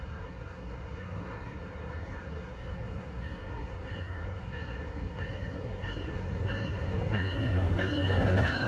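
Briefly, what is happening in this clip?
Amtrak Pacific Surfliner train led by a Siemens SC-44 Charger diesel-electric locomotive approaching and passing close by. It is heard first as a steady whine of high tones.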